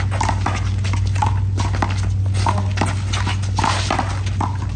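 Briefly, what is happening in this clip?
Handball rally: a string of sharp, irregular smacks as hands strike the small rubber ball and it hits the wall and court, with a few short squeaks, over a steady low hum.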